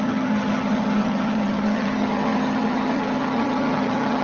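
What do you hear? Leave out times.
Airboat running at speed across the marsh: the engine and propeller make a loud, steady drone.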